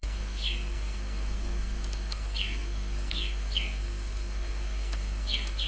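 A small bird chirping in short, quick, falling chirps, about six of them, over a steady low hum, with a few faint clicks.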